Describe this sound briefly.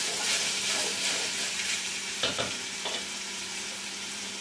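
Diced celery, potatoes and onions sizzling in olive oil in a stainless steel pot while a wooden spoon stirs them, with a few sharp clacks of the spoon against the pot.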